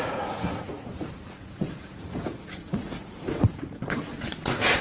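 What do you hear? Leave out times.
Typing on a laptop keyboard: scattered key taps.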